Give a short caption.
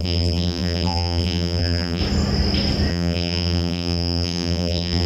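Insects chirping.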